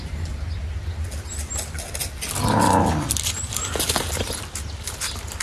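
A dog makes a short low vocal sound about halfway through. Light clicks and patter follow, with a few faint bird chirps over a steady low background hum.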